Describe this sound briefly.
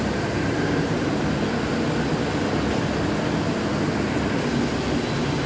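Zinser ring spinning frame running at full speed: a steady, loud machine drone of its spindles and drive motors.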